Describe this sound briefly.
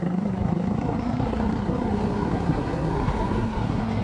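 Go-kart engine running loud from the driver's seat, its pitch rising and falling over and over with the throttle.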